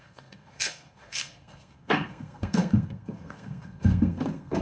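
Clicks and knocks of a bar clamp being fetched and fitted onto a wooden 2x4 frame on a workbench, with a few short whines mixed in.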